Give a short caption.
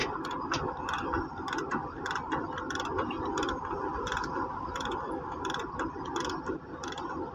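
Hand ratchet wrench clicking in a steady run as the mounting bolts of a crane's boom base pin lock cylinder are loosened.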